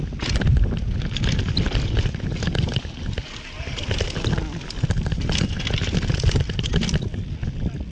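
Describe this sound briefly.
Electric mountain bike descending a bumpy dirt downhill trail at speed: a steady rumble of tyres and wind buffeting the bar-mounted microphone, with frequent sharp knocks and clatters from the bike over bumps and jumps.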